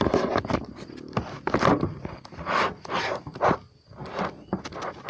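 Handling noise: a run of irregular knocks, scrapes and rustles as a handheld camera is carried and set down. It stops shortly before the end.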